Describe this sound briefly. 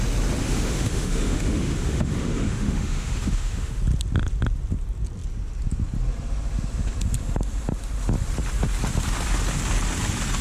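Wind noise on the microphone of a camera riding on a moving vehicle: a loud, steady rumble.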